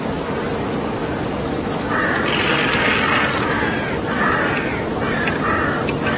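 A crow cawing: a series of harsh caws starting about two seconds in, one drawn-out call followed by several shorter ones in quick succession.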